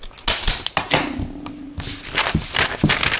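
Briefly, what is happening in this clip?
A stapler stapling paper over and over: quick sharp clicks and crunches with paper rustling between presses, and several dull thumps.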